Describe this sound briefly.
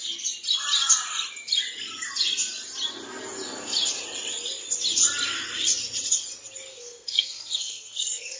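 A room of caged canaries and finches chirping and twittering, many short overlapping calls at once.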